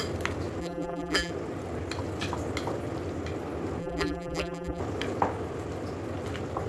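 Steel spoon stirring thick besan pakora batter with sliced onion and spinach in a glass bowl, the spoon clinking sharply and irregularly against the glass over a steady wet scraping of the batter.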